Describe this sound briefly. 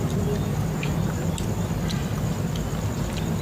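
Someone eating: faint chewing and scattered light clicks of chopsticks against a small bowl, over a steady low hum.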